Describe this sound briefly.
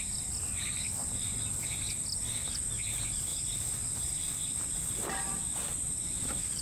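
A steady, high-pitched drone of insects such as crickets.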